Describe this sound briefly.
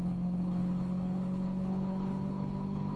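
Ginetta G40 race car's 1.8-litre four-cylinder engine heard from inside the cockpit at racing revs.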